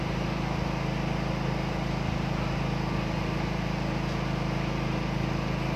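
Steady background hum with an even hiss underneath, unchanging throughout, with no distinct knocks or clicks standing out.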